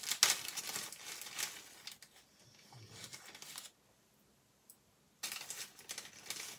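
Dry crinkling and rustling as dried chamomile is handled, made of irregular small crackles and clicks. It stops for about a second and a half in the middle, then starts again.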